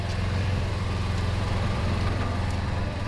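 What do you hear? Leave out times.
Side-by-side utility vehicle's engine running as it drives, heard from inside the cab, its note shifting a couple of times.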